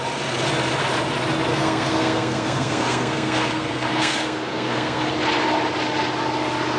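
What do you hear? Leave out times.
Diesel locomotives of a BNSF freight train running past, with the steady whine of a camera drone's propellers over them.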